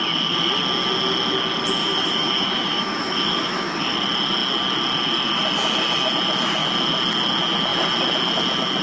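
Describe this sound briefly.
Steady high-pitched chorus of calling insects or frogs, holding two unbroken tones.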